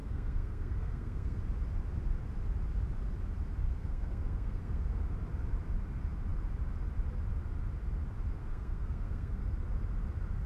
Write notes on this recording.
dry leaf, slowly sliding with night winds ...